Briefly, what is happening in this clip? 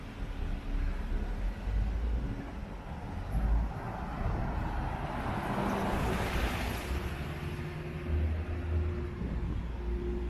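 Road traffic on the street alongside: cars driving past one at a time over a steady low rumble, with three passes swelling up and fading away.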